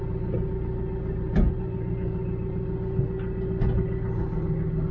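Branson 5520CH tractor's diesel engine running steadily, heard from inside the closed cab. A sharp clunk about one and a half seconds in, with lighter knocks near four seconds.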